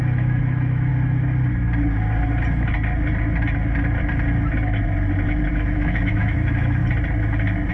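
Four-seater UTV side-by-side's engine running steadily as it drives along a trail, its note dropping a little about one and a half seconds in.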